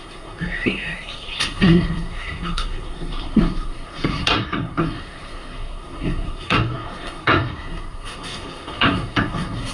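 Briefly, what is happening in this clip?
Tire being levered onto a rim with a long tire-changing bar on a manual tire changer: repeated knocks and clanks of the metal bar against the rim, with short high chirping squeaks of the rubber bead sliding over the rim edge a few times.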